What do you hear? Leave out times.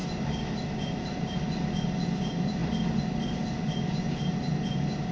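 Steady running noise inside a moving diesel railcar: an engine drone with wheels rumbling on the rails.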